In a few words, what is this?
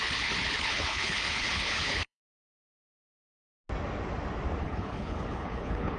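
fountain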